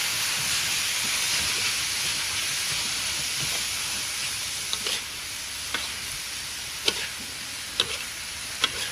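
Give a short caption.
Pickled mustard greens and pork belly stir-frying in a metal wok.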